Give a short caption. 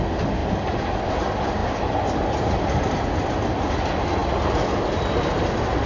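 A freight train of railroad tank cars rolling past. Its wheels give a steady rumble with scattered clicks over the rail joints.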